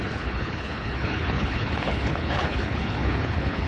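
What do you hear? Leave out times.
FS E656 electric locomotive running with a steady mechanical drone and low rumble, slowly getting louder.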